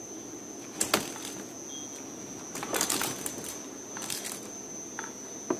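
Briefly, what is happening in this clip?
Five clusters of short scuffling and scratching noises as a cat pounces and paws at a bug on a wooden floor, over a faint, steady high-pitched whine.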